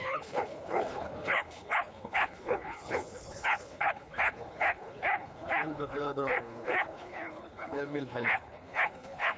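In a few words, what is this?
dog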